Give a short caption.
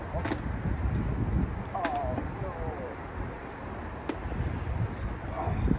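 Steady low outdoor rumble.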